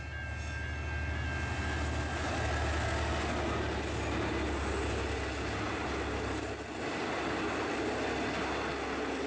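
V/Line N-class diesel locomotive, with its EMD two-stroke diesel engine, passing close by with a steady low drone, followed by its passenger carriages rolling by with a continuous rumble of wheels on rail. A chord of high tones drops in pitch and stops right at the start, and the engine drone fades about six seconds in while the carriage noise carries on.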